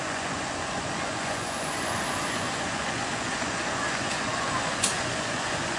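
KAI diesel-electric locomotive running steadily at close range, a steady engine and air noise with no change in pace, with one sharp click about five seconds in.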